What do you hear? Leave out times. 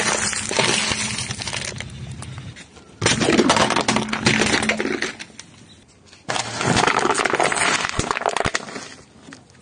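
A car tyre rolling over and crushing plastic cups and containers of liquid, with crackling, crunching plastic and splashing liquid.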